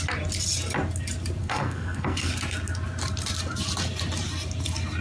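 Small hard plastic toy pieces clicking and tapping as they are handled and pressed together, a handful of sharper clicks in the first couple of seconds, over a faint steady low hum.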